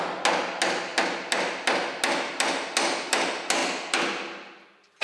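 A hammer striking the underframe of an old double-decker bus body in a steady run of about a dozen blows, roughly three a second, each ringing briefly, stopping about three and a half seconds in. A separate sharp sound comes near the end.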